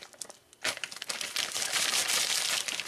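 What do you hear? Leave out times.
Crushed Oreo cookie crumbs being tipped and scraped into a ceramic casserole dish: a dry rustle in several bursts with short pauses.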